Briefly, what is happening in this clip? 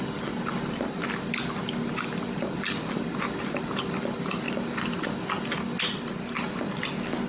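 Crisp hard-shell corn taco being bitten and chewed close to the microphone: a dense, irregular stream of sharp crunches and crackles, over a steady low hum.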